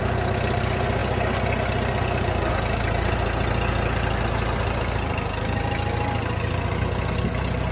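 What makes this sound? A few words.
tractor engine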